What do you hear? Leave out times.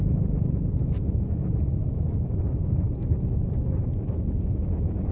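Steady low rumble of engines and traffic.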